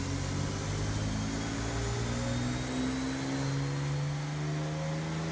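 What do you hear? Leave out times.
Toyota Tacoma X-Runner's 4.0-litre V6, breathing through a TRD cold air intake and a Flowmaster Super 44 muffler, revving up under load in a chassis dyno power run. Its pitch climbs in steps.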